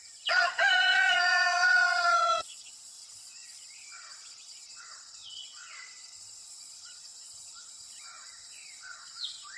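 A rooster crows once, a loud call of about two seconds that sags slightly in pitch at the end, followed by faint scattered bird chirps over a steady hiss.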